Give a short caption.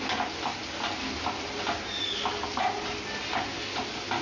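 Wooden spatula stirring in a non-stick kadai, tapping the pan irregularly, as fresh mint and coriander leaves are tossed into onions and ginger-garlic paste with a light sizzle of frying underneath.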